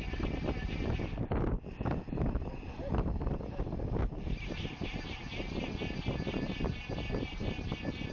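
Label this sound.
wind noise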